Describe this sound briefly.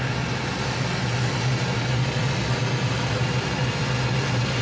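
Oxy-fuel gas cutting torch hissing steadily while it cuts through a steel pipe, with a steady low hum underneath.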